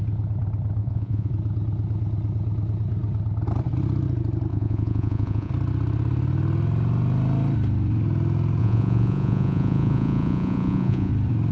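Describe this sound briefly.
1996 Harley-Davidson XLH883 Sportster's 883 cc air-cooled V-twin running on the road. It pulls away and accelerates through the gears, the pitch climbing and dropping back at each of three upshifts.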